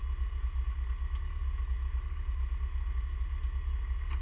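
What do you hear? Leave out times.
Ginetta G20 race car heard from inside the cockpit, its engine and road noise running as a steady loud drone.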